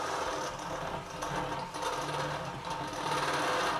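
Cordless drill running a step drill bit through a stainless steel kettle wall, widening a pilot hole; the drill cuts off near the end.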